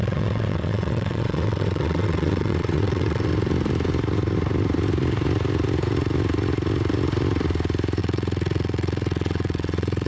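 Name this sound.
dirt bike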